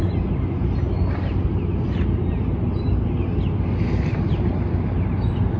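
Outdoor waterfront ambience: a steady low rumble with scattered short, faint bird chirps.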